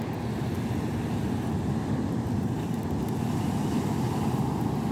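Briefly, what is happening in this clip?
Steady low roar of rough sea surf breaking on the beach, even in level throughout.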